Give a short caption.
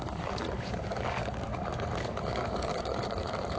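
Scraping and grinding on ice and snow over a steady low rumble.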